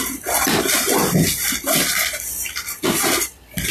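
Light clinks and knocks of small objects being handled close to the microphone, a little over half a second in, then on and off, with a sharper one near the end.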